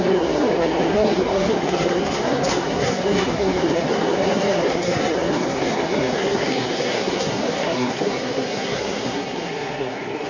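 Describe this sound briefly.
Car-carrier wagons of a freight train running past, their wheels rumbling and clacking over rail joints.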